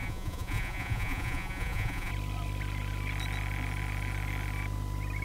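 Trilling animal calls, each a rapid pulsing trill about a second and a half long, repeating with short gaps, about four times, over a steady low hum.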